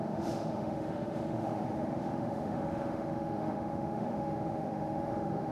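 Boeing 737-700's CFM56 jet engines at taxi power, a steady muffled whine made of several held tones, heard through terminal window glass.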